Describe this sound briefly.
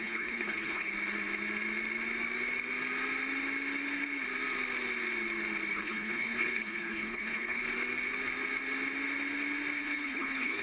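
Mini sprint race car engine heard from the cockpit at racing speed.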